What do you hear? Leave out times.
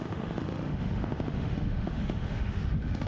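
A minibike trike's small engine running under throttle as it is ridden, revving up and down with its pitch rising and falling.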